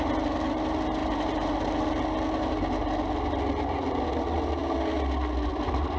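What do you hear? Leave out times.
Royal Enfield Himalayan's single-cylinder engine running as the motorcycle rides along.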